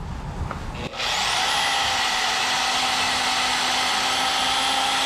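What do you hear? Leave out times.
Milwaukee portable band saw cutting through thick steel plate.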